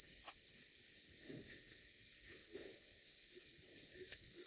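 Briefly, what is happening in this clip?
Steady, high-pitched chorus of insects in the bush, the loudest sound throughout.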